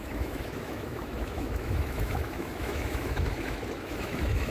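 Low, uneven rumble of wind buffeting the microphone outdoors, swelling about two seconds in and again near the end, over a faint steady hiss.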